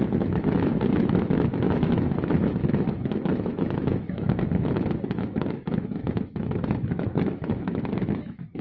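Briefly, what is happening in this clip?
Fireworks display going off continuously: a dense, unbroken run of bangs and crackles.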